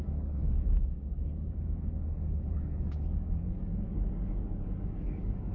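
Steady low rumble of a moving car's engine and tyres on the road, heard inside the cabin.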